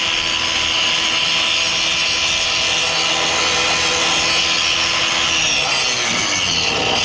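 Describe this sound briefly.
A few knocks.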